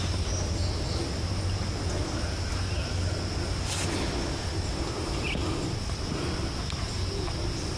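Outdoor ambience with an insect's steady high-pitched trill running throughout, and a few faint clicks from handling.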